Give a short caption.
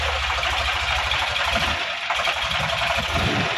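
Sonalika DI-50 RX tractor's diesel engine running under load as the tractor pulls through deep mud, a steady low pulsing rumble under a steady hiss.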